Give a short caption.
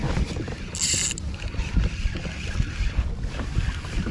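Wind buffeting the microphone while a spinning reel is cranked against a hooked bonito.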